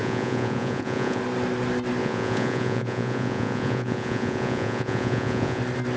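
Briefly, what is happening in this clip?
Small outboard motor running steadily at speed with an even drone, over the rush of water along a boat's hull.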